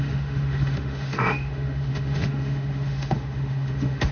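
A cardboard box being worked open by hand, giving a scrape about one and a half seconds in and a sharp click near the end, over a steady low machine hum.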